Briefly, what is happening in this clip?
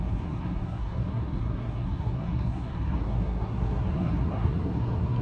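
MAN NL323F city bus heard from inside the cabin, its MAN D2066 diesel engine and ZF EcoLife automatic gearbox running steadily at speed, with a deep drone and a faint whine.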